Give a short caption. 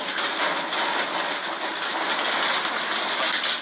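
A room shaking in a magnitude 7.2 earthquake.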